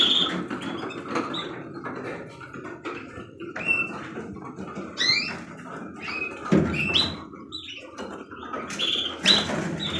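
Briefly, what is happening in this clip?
Caged canaries and other small finches chirping, a steady stream of short, high call notes from many birds, with scattered light clicks.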